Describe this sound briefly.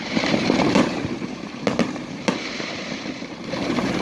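Fireworks going off: many sharp bangs and reports in quick succession over a steady crackle.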